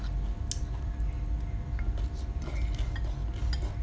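Metal spoon and chopsticks clinking against ceramic bowls while curry broth is spooned over rice noodles and vegetables: a sharp clink right at the start, another under a second later, then a few faint taps.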